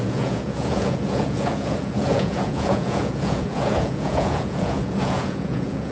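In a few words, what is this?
paint applicator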